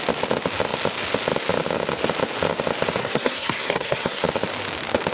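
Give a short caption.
Aerial fireworks bursting in a continuous run, a dense, rapid crackling and popping with no let-up.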